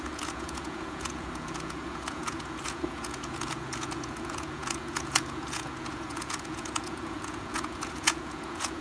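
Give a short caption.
Metallized 3x3 Rubik's cube being turned by hand, its layers clicking and clacking in quick, irregular succession over a steady low hum.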